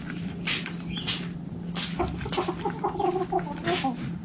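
Chicken hens clucking in a quick run of short notes from about two seconds in, over a scatter of sharp taps from hens pecking at feed.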